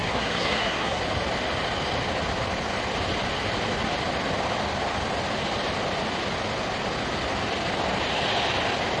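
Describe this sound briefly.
Steady rushing of water from a dam's curtain-style spillway release: many streams pouring over the crest of a concrete arch dam, plus a side jet, plunging into the basin below. The sound is an even, unbroken wash of noise.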